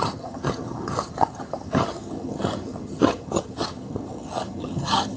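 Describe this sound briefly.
Close-up biting and chewing of a frozen, frost-covered chunk.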